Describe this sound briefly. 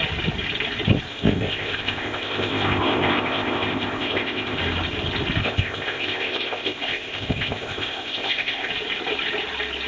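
Water from a small spout pouring steadily into a garden koi pond, with a few short low thuds or splashes.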